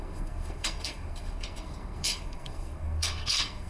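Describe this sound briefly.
Scattered small metal clicks and clinks of bolts, washers and nuts being handled and fitted while assembling a folding workbench frame, about half a dozen.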